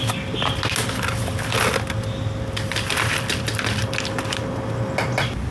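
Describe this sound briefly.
A packet of ground coffee being handled, crinkling and clicking in irregular bursts, some sharp and loud. A faint steady hum runs underneath.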